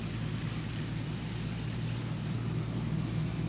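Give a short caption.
Steady low engine drone, like a vehicle or motor running nearby.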